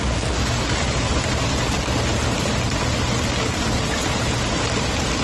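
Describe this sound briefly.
Heavy rain falling steadily on a paved street and lawns, a constant hiss flecked with the ticks of individual drops.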